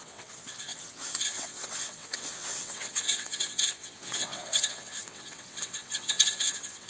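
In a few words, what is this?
pruning shears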